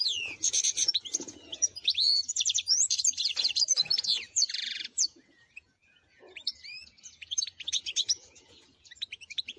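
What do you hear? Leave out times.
European goldfinch singing.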